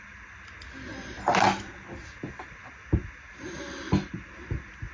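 Diamond painting pen tip pressed and scraped into a small metal tin of drill wax, loading the pen: small knocks and brief scraping sounds, with one louder knock about one and a half seconds in.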